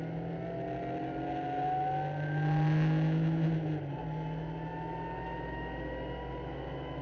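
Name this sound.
race car engine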